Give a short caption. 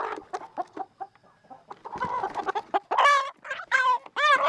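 Hens clucking in quick short notes.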